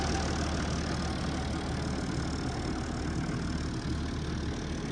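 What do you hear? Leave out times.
Massey Ferguson 3650 tractor's six-cylinder Perkins diesel engine idling steadily.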